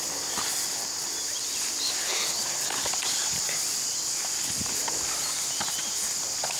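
Karate sparring: a few scattered short slaps and thuds of padded gloves and bare feet on grass, with two sharp ones close together about three seconds in. A steady high-pitched drone runs underneath.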